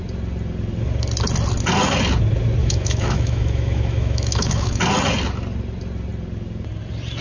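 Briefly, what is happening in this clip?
A car tyre slowly rolling over and crushing a series of objects.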